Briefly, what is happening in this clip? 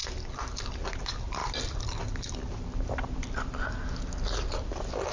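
Close-miked eating: a person chewing and biting soft boiled pork hock and rice, with many short, sharp wet clicks and smacks of the mouth. A steady low hum lies underneath.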